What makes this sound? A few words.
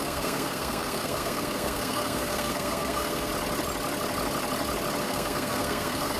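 diesel engine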